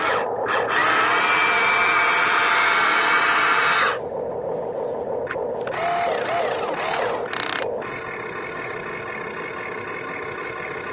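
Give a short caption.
Huina 1592 1:14-scale RC excavator's electric motors and gearboxes whining as it turns and moves its boom and arm.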